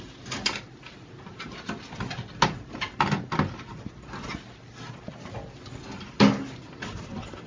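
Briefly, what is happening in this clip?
Irregular sharp clicks and knocks of plastic and sheet metal as a computer's rear system fan is pried loose with a screwdriver and lifted out of its steel tower case.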